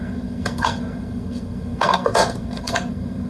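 Small plastic clicks and clacks of Sony NP-FW50 camera batteries being handled and pulled from a three-slot USB-C charger: a couple of clicks about half a second in, a quick cluster of clacks midway, and one more near the end.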